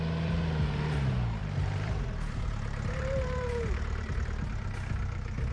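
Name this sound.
jeep engine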